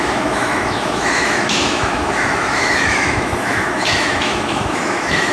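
Crows cawing repeatedly in the background, mixed with a few short scrapes of chalk on a blackboard.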